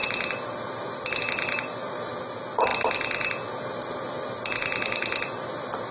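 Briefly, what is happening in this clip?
A 2600 Hz tone from an Arduino-based blue box, keyed on and off in rapid pulse trains at the make-and-break ratio of a standard telephone dial, one short train per dialed digit, five in all. It plays through an old Western Electric 500 telephone earpiece used as a speaker.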